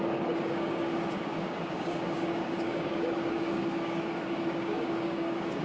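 Running noise inside a moving 185-series electric train car: a steady rush of wheels on rail with a steady pitched hum over it that drops out about five seconds in.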